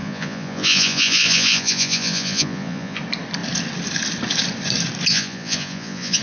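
Seasonings shaken out onto cut garlic chives in a glass measuring jug, a rapid rattling patter lasting about two seconds, then the chives tossed with a utensil, with scattered sharp clicks of it against the glass, the loudest about five seconds in.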